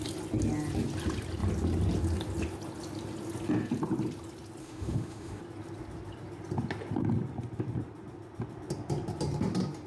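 Water poured from a bowl of sliced potatoes through a metal colander into a stainless-steel sink, draining off the salted soaking water; the pouring stops about halfway through. A few sharp knocks of the bowl and colander follow, over a faint steady hum.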